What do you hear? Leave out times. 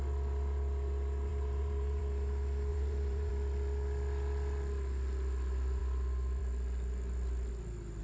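Small boat's outboard motor running.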